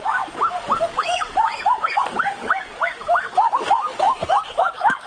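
Many short yelping animal calls, each rising and falling in pitch, several a second and overlapping in a continuous chatter.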